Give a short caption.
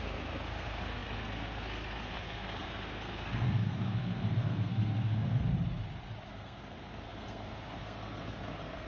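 Diesel school bus engines idling as a low steady hum under a steady background noise.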